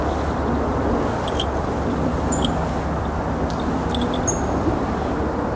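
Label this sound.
outdoor ambience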